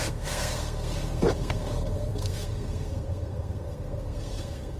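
Cabin noise of a moving Audi Q5: a steady low engine and road rumble, with a brief sharp sound about one and a half seconds in.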